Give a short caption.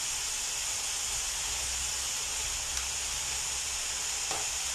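Steady sizzle of chopped vegetables frying in a large pot as rice is tipped in, with a few faint soft ticks.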